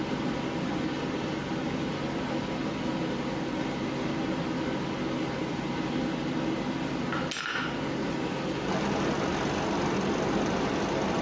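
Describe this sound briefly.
A few sparse hammer taps on a steel anvil while straightening a hand-forged knife blade.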